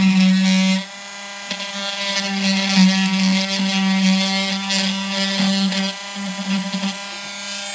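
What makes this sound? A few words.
rotary tool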